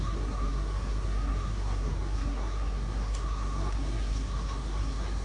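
Steady running of heavy airport ground equipment and vehicles on the apron: a deep engine rumble with a steady high whine over it.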